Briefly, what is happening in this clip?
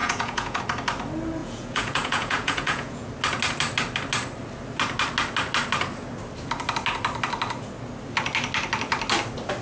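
Typing on a Thinkway CROAD C604 mechanical keyboard with Cherry MX Speed Silver linear switches and PBT keycaps.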